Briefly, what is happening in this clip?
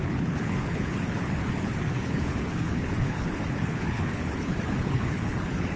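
Shallow, rocky river running over stones: an even, steady rush of water.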